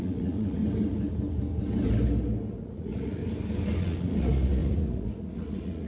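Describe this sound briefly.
Chevrolet C10 pickup's engine running with a low exhaust note, rising and falling several times as it is given gas while the truck maneuvers.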